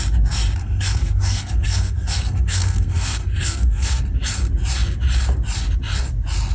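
Alcohol marker tip stroking back and forth across a colouring page, a scratchy rhythmic scrubbing of about three strokes a second.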